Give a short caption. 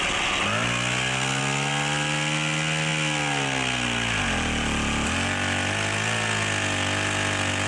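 Portable fire pump's petrol engine revving up.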